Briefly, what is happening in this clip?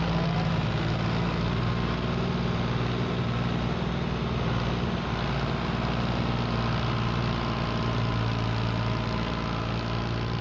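New Holland Ghazi tractor's diesel engine running steadily under heavy load as it hauls a loaded sugarcane trolley.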